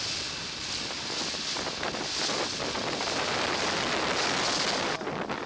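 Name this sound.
wind noise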